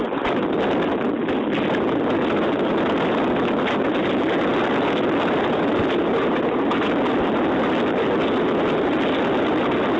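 Steady, loud rush of wind over the microphone in a moving convertible with the top down, mixed with the car's road noise.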